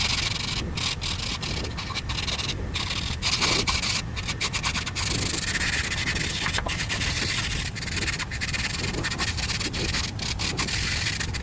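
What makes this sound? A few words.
charcoal drawing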